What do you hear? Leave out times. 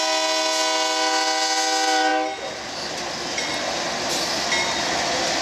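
BNSF GE diesel locomotive's air horn sounding the long-long-short-long grade-crossing signal, a chord of several tones. After the last blast, freight cars roll past with their wheels clicking over the rail joints.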